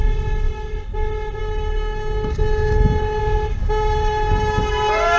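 A car horn held down in long steady blasts, one pitch with short breaks between them, heard from inside the car's cabin. Near the end a crowd's cheering and calls join in.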